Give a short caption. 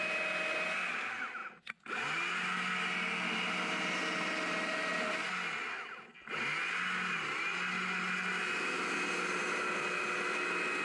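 Chainsaw running at high revs while carving into a log, its pitch sagging briefly several times.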